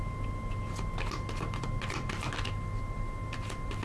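A deck of tarot cards being shuffled by hand: a run of quick, irregular card snaps from about a second in to near three seconds, then a few more near the end.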